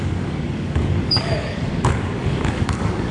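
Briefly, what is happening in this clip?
Basketballs bouncing on a hardwood gym floor: many irregular thuds throughout, with occasional short high squeaks among them.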